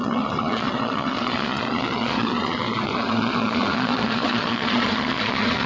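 Steady mechanical hum with a constant low drone under a wash of noise, growing slightly louder in the second half.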